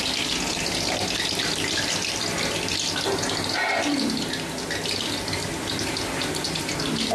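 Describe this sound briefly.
Malpua batter deep-frying in hot oil in an iron wok: a steady crackling sizzle, with a few brief knocks of the metal spatula against the wok.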